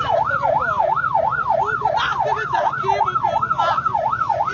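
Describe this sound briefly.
Vehicle siren sounding in a fast yelp.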